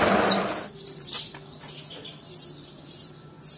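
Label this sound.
arc welder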